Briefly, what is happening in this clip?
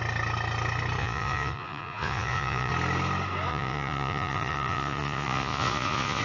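Swaraj 735 FE tractor's three-cylinder diesel engine working under load, hauling an overloaded trolley of sand through deep mud.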